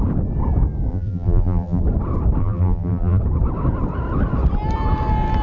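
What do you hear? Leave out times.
Strong wind buffeting the microphone in a steady, loud rumble.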